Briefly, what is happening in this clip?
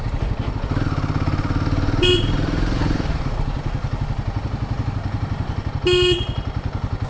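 Royal Enfield Himalayan 450's single-cylinder engine running steadily while the bike is ridden through slow city traffic.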